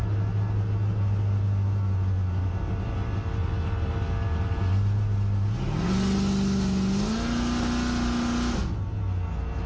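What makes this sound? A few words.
car engine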